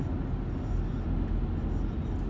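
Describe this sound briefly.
Steady road noise of a car being driven, heard from inside the cabin: a low rumble of engine and tyres on the pavement.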